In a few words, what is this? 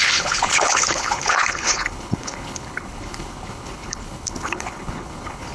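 dog in water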